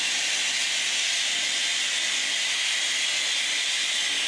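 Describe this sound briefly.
Gas hissing steadily through a hose into a large balloon, a weather balloon by its look, as it inflates.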